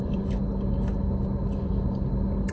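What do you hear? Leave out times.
A person chewing a mouthful of soft, wet tres leches cake, with small scattered mouth clicks, over a steady low hum inside a car.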